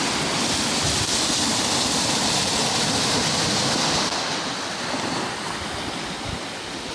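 Small sea waves breaking and washing onto the shore: a steady rush of surf that swells in the first half and eases off about halfway through.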